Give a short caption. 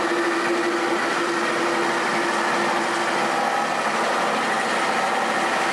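Wickman multi-spindle automatic screw machine running.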